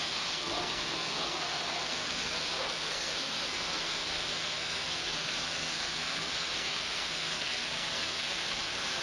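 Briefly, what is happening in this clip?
Pressure-washer spray hitting a car's bodywork.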